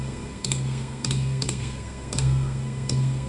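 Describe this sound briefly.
Computer mouse clicking, about eight faint single clicks at uneven intervals, over a faint low hum.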